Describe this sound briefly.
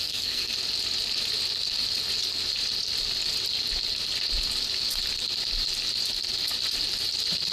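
Bacon strips frying in a cast-iron skillet.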